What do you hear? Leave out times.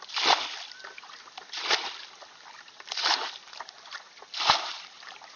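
Plastic bucket scooping muddy water from a shallow ditch and tipping it out, bailing the ditch dry.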